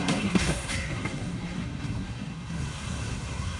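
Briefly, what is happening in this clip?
Steady low rumble of road traffic, starting abruptly.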